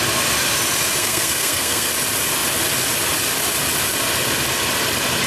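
Kitchen range hood fan running with a steady, even rush, over a covered pan of poblano peppers sizzling in oil. The noise drops away at the very end.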